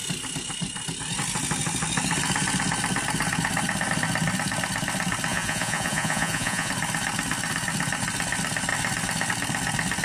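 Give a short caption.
Small electric motor of a homemade sausage-wobbling machine running, whirring and rattling as it swings a crank arm round.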